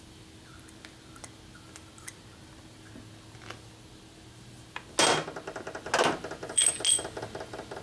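Small metal engine parts handled on a steel workbench: faint ticks at first, then, about four and a half seconds in, several sharp metallic clinks, each with a brief ring, as parts are set down on the bench.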